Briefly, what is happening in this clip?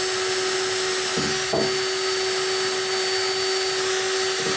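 Cordless drill spinning a wire wheel brush against a battery cable's ring terminal to scrub off corrosion. It starts with a few short bursts on the trigger.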